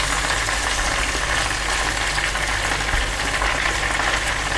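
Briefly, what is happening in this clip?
Chicken pieces sizzling steadily as they fry in ghee in a pot, the cooking liquid boiled away. A wooden spoon stirs them, with a few short knocks against the pot.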